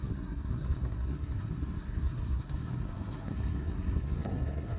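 Distant car engines heard as a steady low rumble.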